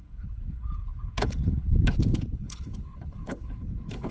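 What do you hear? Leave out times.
Worn ignition lock cylinder of a 1996 Toyota Tacoma being worked loose and pulled out of the steering column with its key in it, the release pin held in by a small screwdriver: a couple of sharp clicks.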